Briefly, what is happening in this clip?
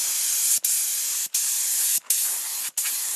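Air-driven paint spray gun hissing in long spurts broken by short gaps as the trigger is let off and squeezed again.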